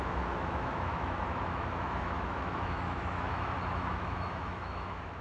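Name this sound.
train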